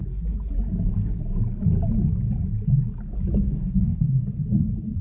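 Muffled underwater bubbling and rumbling, as heard from beneath the surface, with the sound sitting mostly low and dull.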